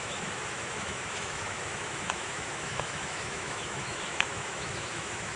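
Steady outdoor ambience with an even, high insect hum, broken by a few faint, sharp clicks, three of them in the middle of the stretch, from an African grey parrot and a cockatiel picking through dry leaf litter.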